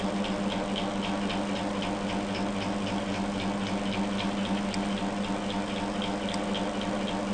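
A steady low electrical hum with a faint, even ticking, about four ticks a second.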